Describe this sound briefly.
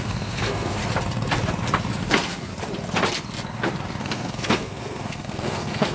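A small engine running steadily, with frequent short clicks and knocks over it.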